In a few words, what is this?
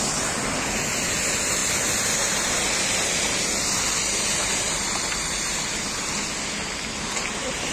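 road traffic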